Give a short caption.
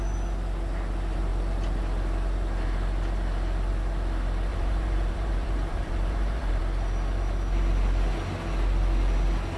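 A timber truck's diesel engine running to drive its hydraulic log-loading crane.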